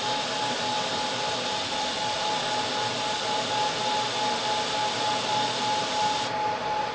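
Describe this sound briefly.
TIG welding arc on a stainless steel tube, a steady hiss with a steady high whine.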